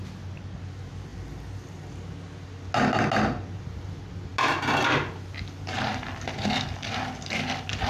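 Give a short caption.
A wooden spoon stirring small tube pasta, browned in oil, in a pot as spices are mixed in, the pasta rattling and scraping against the pot.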